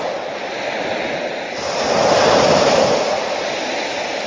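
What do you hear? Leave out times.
Small waves breaking and washing up a sandy beach.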